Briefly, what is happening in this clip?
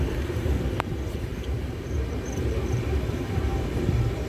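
Passenger express train running on the track, heard from a coach doorway: a steady low rumble of wheels and coaches.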